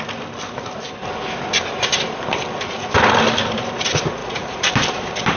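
Basketball play on a concrete court: a scattering of sharp thuds from the ball bouncing and sneakers hitting the concrete, with one louder, longer clatter about three seconds in.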